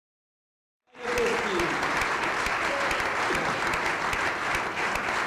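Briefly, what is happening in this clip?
An audience applauding.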